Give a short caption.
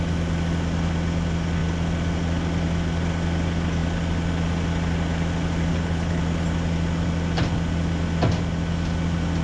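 Nissan NT400 truck's diesel engine running steadily, driving the hydraulics of its Socage boom lift as the boom is worked from the rear controls: a steady low drone.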